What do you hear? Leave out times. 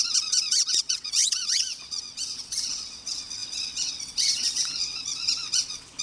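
Rubber squeaky toy football squeaking rapidly as a Dalmatian chews it. The squeaks come in quick high runs.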